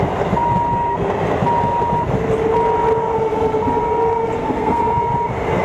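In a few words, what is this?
train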